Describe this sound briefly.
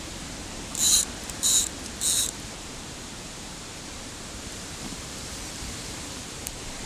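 Wind buffeting the microphone, a steady rushing noise with low rumble.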